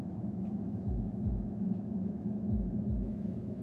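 A low, dark soundtrack drone with deep double thuds that recur about every second and a half.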